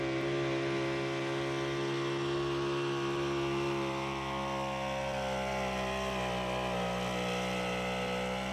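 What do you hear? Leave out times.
Red Chevy pickup truck's engine running at high revs under load as it drags the pulling sled down the track.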